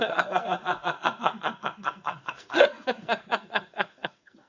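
Hearty laughter: a long run of quick 'ha-ha' pulses, about five a second, peaking near the three-second mark and dying away about four seconds in.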